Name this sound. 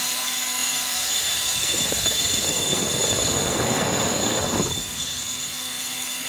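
CNC spindle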